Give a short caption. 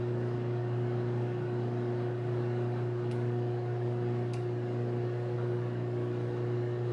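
Commercial drum coffee roaster running: a loud, steady mechanical hum of its motor and fan.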